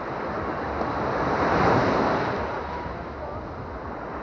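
Baltic Sea surf: small waves breaking and washing up a sandy beach, the rush of water swelling to its loudest about two seconds in and then ebbing.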